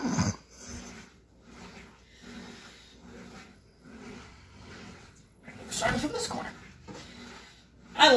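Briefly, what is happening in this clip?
Fabric rustling as a large piece of cloth is lifted off the sewing table and rearranged.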